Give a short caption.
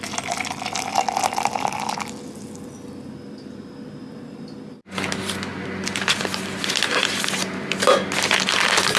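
A string of small handling noises, light taps, clicks and rustles, broken up by cuts.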